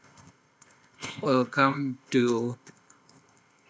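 Keys typed on a computer keyboard, light scattered clicks as a line of code is entered. A man's voice speaks a few words over it in the middle, louder than the typing.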